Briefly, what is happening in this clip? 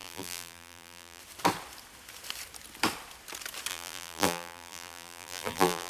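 Kukri chopping into a thick dead tree trunk.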